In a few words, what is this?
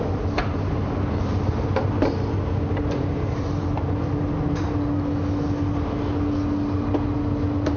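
bone saw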